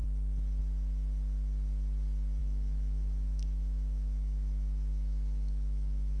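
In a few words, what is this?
mains hum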